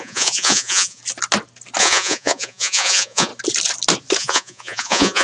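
Plastic shrink-wrap being torn and crumpled off a hockey card box as the box is opened, a dense run of crinkling crackles and sharp clicks.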